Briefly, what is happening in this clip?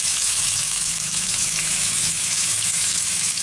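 Sliced shallots, garlic and chilies sizzling steadily in hot oil in a nonstick wok, stirred with a silicone spatula, while the aromatics are sautéed until they wilt.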